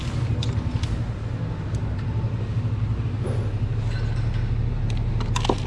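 Steady low mechanical hum throughout, with a cluster of sharp metallic clicks and a jangle near the end.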